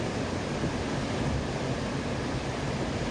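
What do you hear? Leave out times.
Muddy floodwater rushing fast down a concrete channel, a steady loud torrent churning and pouring over concrete drops.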